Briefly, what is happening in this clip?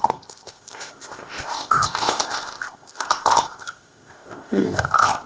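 Siberian husky puppy eating dry kibble from a plastic bowl: irregular crunching and chewing.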